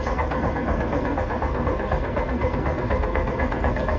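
A motor running steadily with a fast, even pulse.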